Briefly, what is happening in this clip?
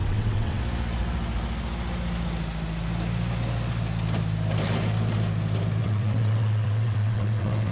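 1955 Ferguson TO35 tractor's engine running as the tractor pushes snow with its front blade, its pitch shifting up and down now and then, with a few brief rasping noises over it.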